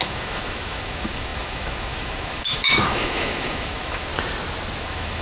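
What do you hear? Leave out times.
Steel wrench clinking against the lathe's tool post and carriage as the tool post is cinched down and the wrench set aside.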